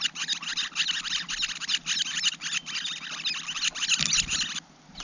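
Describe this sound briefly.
Leiothrix nestlings begging in a continuous high, rasping chorus, a sign that an adult is at the nest with food.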